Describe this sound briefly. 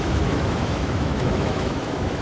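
Motor yachts running past on the water: a low engine drone and the wash of their wakes under steady wind rumble on the microphone.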